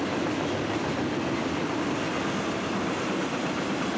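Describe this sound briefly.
Canadian Pacific double-stack container train's loaded well cars rolling past, a steady rumble of steel wheels on rail.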